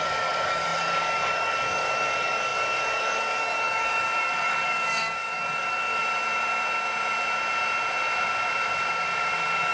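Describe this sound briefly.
Air-cooled HSD spindle of a CNC router running with a steady high-pitched whine while its bit carves a wooden workpiece turning on the rotary axis, with a constant hiss of wood being cut under it.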